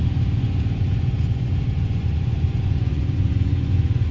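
Engines of fire engines running steadily outside, a low, even drone with no siren.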